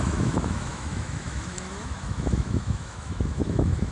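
Wind buffeting the microphone: irregular low rumbling thumps over a steady outdoor noise.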